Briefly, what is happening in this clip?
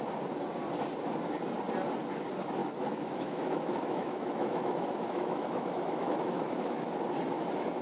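Kochi Metro train running at speed, heard from inside the carriage: a steady rumble of the wheels and running gear, with a few faint light clicks.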